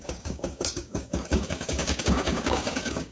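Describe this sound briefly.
Wire whisk beating cornbread batter in a glass mixing bowl: a rapid run of clicking taps as the wires strike the glass.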